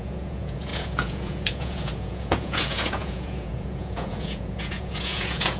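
Hands handling computer case parts: a scattering of light clicks and taps, with two short rustles about three seconds in and near the end.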